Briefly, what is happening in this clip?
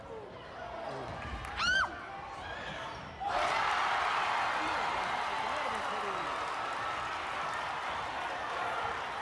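Basketball game on a hardwood gym court: sneakers squeaking and the ball bouncing, with shouts from the spectators.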